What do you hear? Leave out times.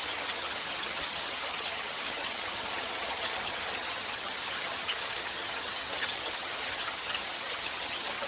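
Steady rain falling: an even hiss dotted with many small, sharp drop ticks.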